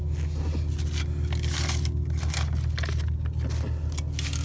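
Short scrapes and rustles as a flexible rubber lip strip is handled and shifted on a concrete driveway, over a steady low hum.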